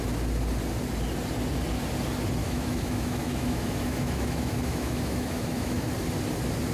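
Steady urban background noise: a constant rushing hum of the surrounding city, with one steady low machine drone running through it.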